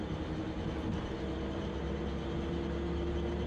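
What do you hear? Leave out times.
Scania L94UB single-decker bus heard from inside the passenger saloon while under way: steady engine and running noise with a low pulsing, and a whine that slowly rises in pitch as it gathers speed.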